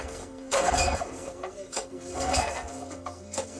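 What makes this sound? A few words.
small engine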